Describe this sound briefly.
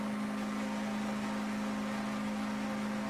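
Airboat engine and propeller running steadily at cruising throttle.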